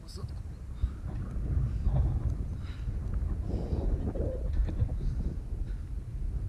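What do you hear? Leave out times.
Wind buffeting the microphone of a pole-mounted action camera on a rope jumper swinging on the rope, a rushing noise with deep rumble that swells and eases in long waves as the swing speeds up and slows.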